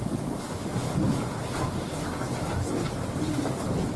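Low rumbling room noise in a church sanctuary, with a few soft bumps and shuffles from people moving about, the loudest bump about a second in.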